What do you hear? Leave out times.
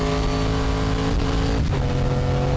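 Trans Am TA2 race car's V8 engine heard from inside the cockpit.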